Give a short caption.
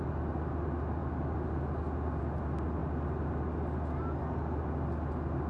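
Steady airliner cabin noise in flight: a low, even drone of the wing-mounted jet engines and rushing airflow, heard from a window seat beside the engine.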